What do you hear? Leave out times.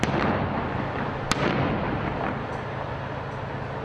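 Gunfire and explosions in street combat.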